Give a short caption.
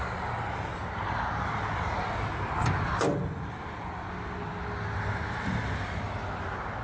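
A heavy-equipment engine running steadily.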